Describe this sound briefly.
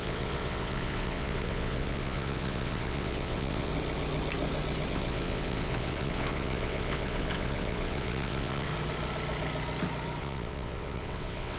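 Fiat 500 engine idling steadily during bleeding of the cooling system after a thermostat replacement.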